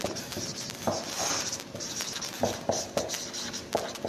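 Marker pen writing on a whiteboard: faint, short separate strokes as the words are written.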